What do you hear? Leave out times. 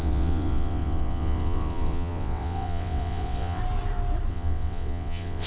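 Irisbus Cityclass Cursor CNG city bus standing with its Cursor 8 gas engine idling, a steady low rumble under a whine that slowly falls in pitch.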